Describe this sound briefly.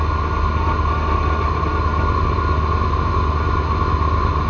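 John Deere 1025R subcompact tractor's three-cylinder diesel running steadily under load while its front-mounted 54-inch snowblower throws heavy wet snow, a low engine drone with a steady high whine over it.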